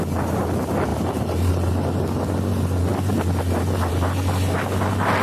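Motorcycle engine running steadily while riding, a constant low hum, with wind buffeting the microphone and a louder gust of wind noise near the end.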